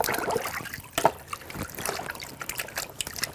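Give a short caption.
Water sloshing and splashing in irregular bursts as a singed pig's trotter is scrubbed and rinsed by hand in a plastic basin.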